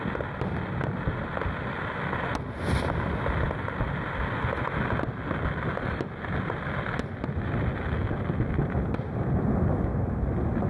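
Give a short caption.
Aerial fireworks shells bursting in a continuous barrage of booms and crackle, with frequent sharp bangs standing out.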